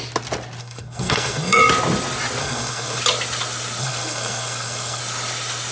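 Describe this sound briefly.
Metal spoon clicking and scraping against a glass mixing bowl as cookie dough is scooped out.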